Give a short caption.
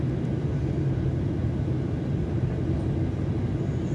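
Steady low drone of engines and rushing air heard inside the cabin of a Ryanair Boeing 737 airliner in flight, descending towards landing.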